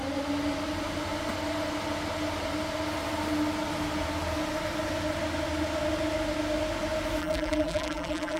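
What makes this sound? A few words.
electric fan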